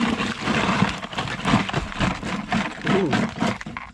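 Fish and crabs being shaken out of a plastic bottle into a plastic basin: a dense clatter of knocks and crinkling plastic that dies down near the end.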